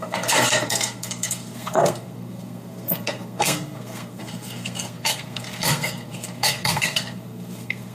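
Irregular light metallic clicks and clinks, about a dozen scattered through, as the metal case, wire pot support and burner parts of an unlit Optimus 111 box stove are handled.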